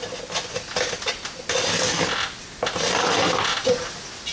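Short scraping and rubbing strokes with light clatter: a marker being drawn on the wall around the stainless steel exhaust pipe while the pipe is held and shifted against the wall. The loudest stroke comes about three seconds in, with another at the very end.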